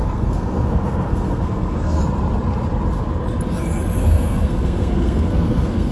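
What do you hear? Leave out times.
Steady low road rumble heard from inside a car driving on wet pavement: engine and tyre noise with no sudden events.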